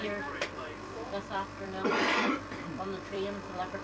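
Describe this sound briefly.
Indistinct chatter of passengers inside a moving tram, over the tram's steady low hum.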